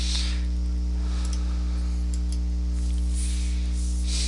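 Steady low electrical hum from the recording setup, with a few faint mouse clicks and soft rustles.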